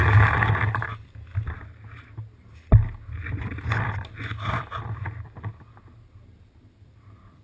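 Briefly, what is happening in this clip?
Rustling and rumble of a paintball player moving about with the camera worn on the body, in three long bursts, with a few sharp pops between them.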